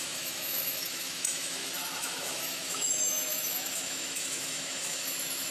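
Self-adhesive labeling machine running: a steady mechanical hum with a thin high whine and a few light ticks.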